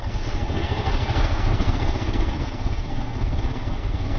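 Royal Enfield Himalayan motorcycle on the move, its single-cylinder engine running under a heavy, fluttering wind rumble on the rider's microphone.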